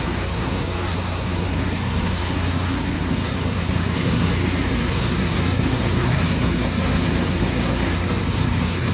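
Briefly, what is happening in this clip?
Wood-Mizer LT40 band sawmill running steadily as its blade cuts through an oak log.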